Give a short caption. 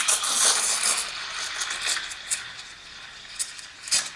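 La Marzocco Linea Mini steam wand steaming milk in a stainless steel pitcher. A couple of clicks come first.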